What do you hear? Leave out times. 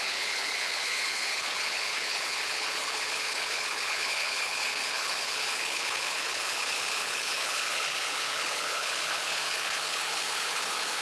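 Toyota Auris Hybrid drivetrain heard from inside the engine bay: the high-pitched electric whine of its 60 kW motor, several tones gliding slowly up and down over a loud rush of noise.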